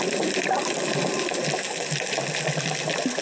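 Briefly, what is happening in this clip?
Underwater ambience picked up by an action camera in its housing.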